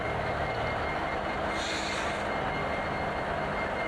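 Union Pacific diesel freight locomotives passing, their engines running with a steady drone and rumble. A short hiss comes about two seconds in.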